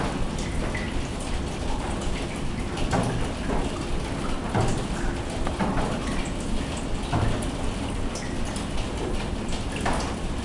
Innstraße, Innsbruck, Österreich - Raindrops in the courtyard
vogelweide, waltherpark, st. Nikolaus, mariahilf, innsbruck, stadtpotentiale 2017, bird lab, mapping waltherpark realities, kulturverein vogelweide, dripping rain from rooftop
Innsbruck, Austria, 6 June 2017, 17:25